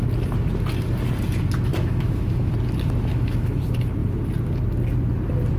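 Steady low outdoor rumble on a phone microphone, with a few faint sharp clicks in the first two seconds.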